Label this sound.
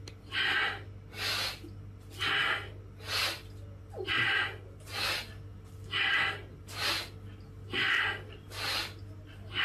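breathing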